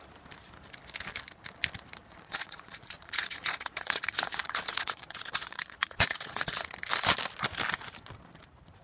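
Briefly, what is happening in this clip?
A trading-card pack wrapper being torn open and crinkled.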